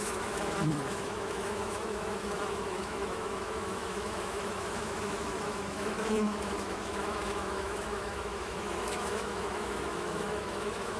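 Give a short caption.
Honeybees at an open hive buzzing in a steady, many-voiced hum.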